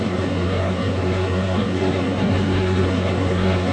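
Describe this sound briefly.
Cab interior sound of an AGCO Challenger MT865C track tractor, its Caterpillar C18 turbocharged six-cylinder diesel running at a steady working pitch while pulling a disc ripper through corn stalks. The engine note holds even.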